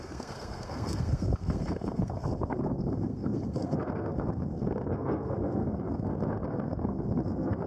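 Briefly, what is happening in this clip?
Steady wind buffeting the microphone over water splashing and lapping against a kayak being paddled through choppy water.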